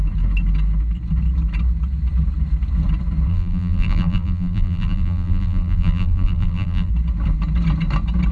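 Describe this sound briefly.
Toyota rock-crawler buggy's engine running low and steady as it crawls over slickrock, with scattered clatter from the rig and tires working on the rock.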